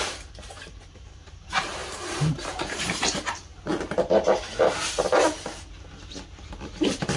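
White polystyrene foam shipping box squeaking and scraping in several bursts as it is gripped, tipped over and laid flat, foam rubbing against foam and hands.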